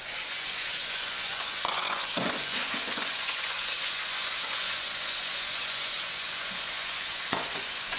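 Bacon pieces sizzling in hot olive oil in a wok on high heat, the hiss rising quickly as the bacon goes in and then holding steady. A few clinks of metal tongs against the wok come as the pieces are stirred, about two seconds in and near the end.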